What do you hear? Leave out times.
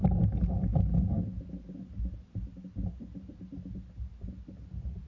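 Low, irregular bumping and knocking of water and gear against a plastic fishing kayak's hull as a fish is netted and landed.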